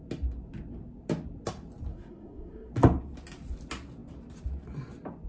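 Light taps as a tarot deck is split and handled on a glass tabletop: several separate sharp clicks, the loudest a little over two and a half seconds in.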